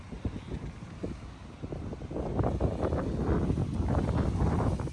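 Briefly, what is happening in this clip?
Wind buffeting the microphone in gusts.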